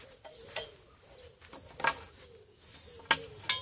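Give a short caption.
Irregular metallic clinks and knocks of a hand nail puller and loose wire against a wooden beam.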